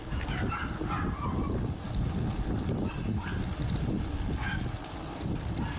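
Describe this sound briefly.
Strong wind buffeting the microphone of a moving bicycle rider.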